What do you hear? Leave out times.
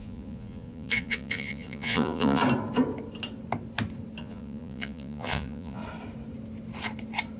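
Scattered clicks, taps and small clinks of a wire spring hose clamp and a rubber drain hose being worked back onto a washing machine's plastic drain pump outlet by hand.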